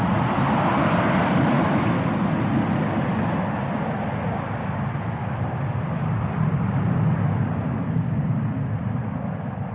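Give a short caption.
Aircraft engine noise.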